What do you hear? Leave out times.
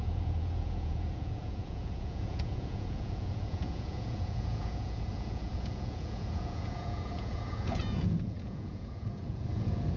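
Cessna 172 engine and propeller heard from inside the cabin through the flare and landing.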